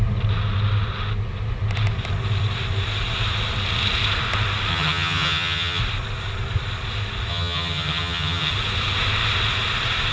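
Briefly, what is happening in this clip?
Steady wind rush of airflow across the microphone of a camera carried on a paraglider in flight, with a low buffeting that swells now and then.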